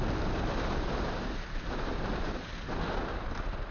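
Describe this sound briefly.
Wind rushing over the microphone of a moving electric motorcycle, with road noise from the tyres.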